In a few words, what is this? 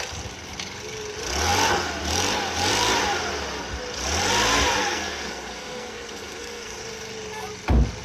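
car snow clearing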